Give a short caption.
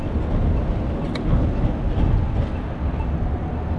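Wind buffeting the microphone of a camera on a moving bicycle: a loud, uneven low rumble over city street and traffic noise.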